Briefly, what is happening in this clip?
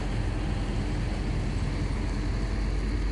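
Heavy diesel road-construction machinery running with a steady low engine drone.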